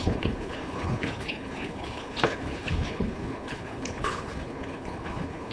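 Close-miked chewing of a breaded boneless chicken wing: soft wet mouth sounds with scattered small clicks.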